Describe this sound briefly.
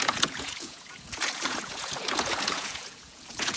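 Rushing water and wind noise from a boat crossing the lake.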